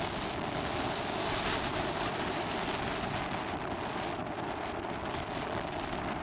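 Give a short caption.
Strong wind buffeting the microphone, gusting and crackling, over the low running noise of heavy diesel machinery: a tracked excavator and a bulldozer.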